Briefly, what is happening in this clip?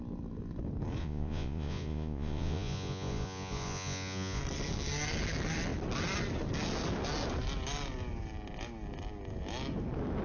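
Small two-stroke petrol engine of an FG 1/5-scale buggy revving up and down hard, its pitch swooping with the throttle.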